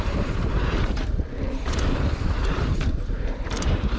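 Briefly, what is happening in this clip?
Mountain bike ridden fast down a dirt jump trail, heard from a handlebar-mounted camera: wind buffeting the microphone over the steady low rumble of the tyres and bike on packed dirt, with a few brief lulls.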